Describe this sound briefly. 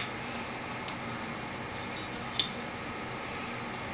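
Metal file prying and scraping at the cap of a new disposable oxygen canister: scattered sharp clicks and scrapes.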